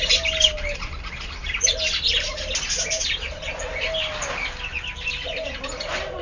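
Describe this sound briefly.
Caged budgerigars chirping and chattering in many quick, high chirps.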